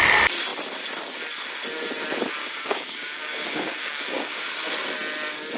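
Battery-powered reciprocating saw cutting through an aluminium engine oil cooler: a steady rasping saw noise, loudest in the first half second.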